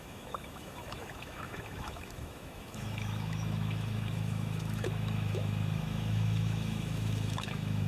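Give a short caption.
Water sloshing and dripping around a paddled canoe, with a few sharp clicks.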